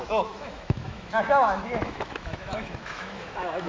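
Men's voices shouting in short calls across a small-sided football pitch, with a single sharp thud a little under a second in.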